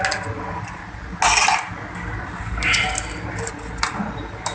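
Small plastic and metal clicks and knocks as an Asus laptop motherboard is worked loose and lifted out of its chassis, with a brief loud clatter about one and a half seconds in and a smaller one about three seconds in.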